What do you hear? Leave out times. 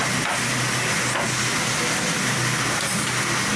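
CNC machining centre running, with a steady whir of its spindles and dust extraction over a low hum, and sharp knocks from the cutting head at irregular intervals.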